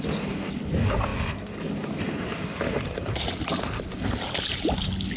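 Water splashing and sloshing as a hooked pike is drawn into a landing net beside a float tube. Scattered clicks and knocks come from the rod, reel and net, most of them in the second half.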